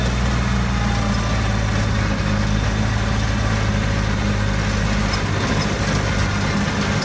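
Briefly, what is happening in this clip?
Small farm tractor's engine running steadily as it drives along a sugarcane furrow.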